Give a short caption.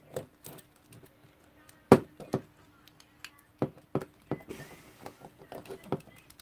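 Irregular light metallic clicks and taps of a small screwdriver and screws working on the steel and brass movement of a Westclox Baby Ben alarm clock.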